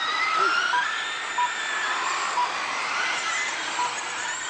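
Radio-controlled super late model race cars whining around a dirt oval, the pitch of their motors gliding up and down as they accelerate out of and ease into the turns. Short beeps sound now and then over the whine.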